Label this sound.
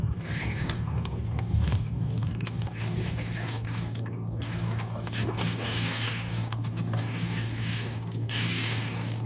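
fishing reel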